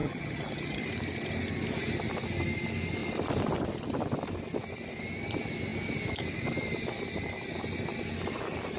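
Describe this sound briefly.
A fishing boat's engine running steadily with the wash of sea water, under a faint whine that wavers up and down in pitch.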